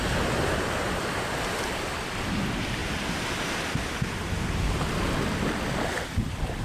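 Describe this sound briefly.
Rushing outdoor noise of wind and surf, swelling and easing.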